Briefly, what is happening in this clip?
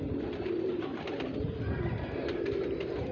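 Domestic pigeons cooing, low coos overlapping one another without a break.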